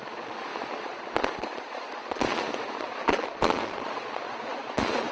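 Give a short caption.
Aerial fireworks display: a dozen or so sharp bangs of shells bursting at uneven intervals, with a continuous crackle in between.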